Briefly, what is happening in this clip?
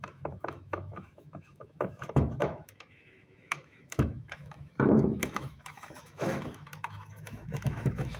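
Screwdriver driving screws into the plastic bottom cover of an Osterizer Galaxie blender, with scattered irregular clicks, scrapes and knocks from the tool and the housing being handled.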